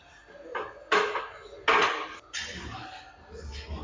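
Forceful breaths of a man straining through heavy barbell back squats: two loud sharp exhalations about a second apart, then quieter breaths.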